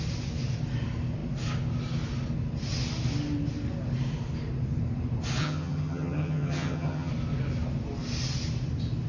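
Short, sharp, hissing breaths from a man straining through pull-ups, about four strong ones spaced a second or more apart with softer breaths between, over a steady low hum.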